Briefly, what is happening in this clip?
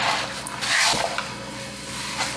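Hands kneading and pressing crumbly speculaas cookie dough on a wooden cutting board: soft rustling and squeezing, with a few light taps on the board.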